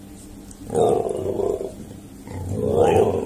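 An animal calling twice, each rough call about a second long with a short gap between them.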